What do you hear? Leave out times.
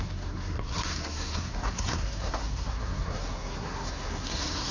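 Apple-tree leaves and branches rustling as hands push through the foliage picking fruit, with scattered sharp snaps and clicks of twigs and stems, over a steady low rumble.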